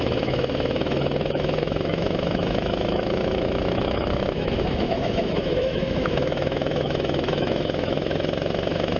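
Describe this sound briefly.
Sodi RT8 rental kart engine heard onboard at full race pace. Its pitch climbs along the straights and drops away into the corners, over and over, lap after lap.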